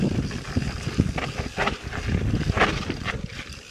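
Mountain bike riding down a rough dirt trail: uneven wind rumble on the microphone with irregular rattles and scrapes from the tyres and bike.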